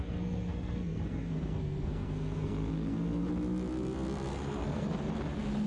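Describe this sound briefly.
Yamaha R1M's crossplane inline-four engine at track speed, its pitch climbing hard through each gear and dropping back at the shifts and braking points, over and over.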